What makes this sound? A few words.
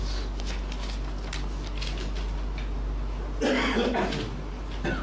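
cough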